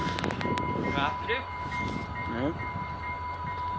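Diesel locomotive idling close by: a steady low rumble under a constant high tone, with a few sharp clicks in the first second and faint voices.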